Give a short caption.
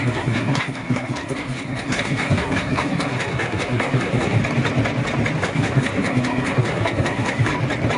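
Stone crusher running steadily under its motor: a constant low engine hum under a fast, continuous rattle and clatter of stone being broken.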